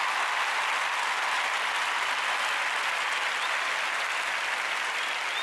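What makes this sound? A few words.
applause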